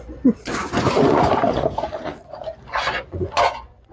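Hands rummaging through items in a thrift-store bin: a sharp knock, then about a second of rustling and clattering as objects are shifted, and two shorter rustles near the end.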